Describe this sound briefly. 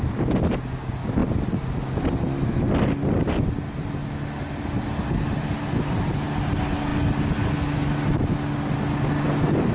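Class 170 Turbostar diesel multiple unit's underfloor diesel engines running as the train moves along the platform.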